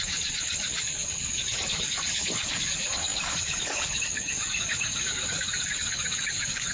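Night chorus of crickets and other insects: a steady high-pitched buzz with rapid, even pulsing chirps. One sharp click stands out about three and a half seconds in.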